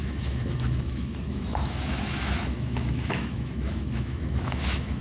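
Notebook paper being handled: a brief rubbing rustle and a few light clicks, over a steady low hum.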